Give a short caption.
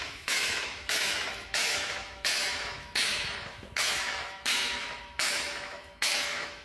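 A glass jar with a metal lid tumbling down marble stairs.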